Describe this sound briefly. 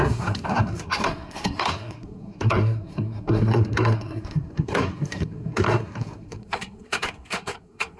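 Bottles and jars being set into the clear plastic door shelves and bins of a refrigerator: a steady string of light knocks and clacks of glass and plastic against plastic.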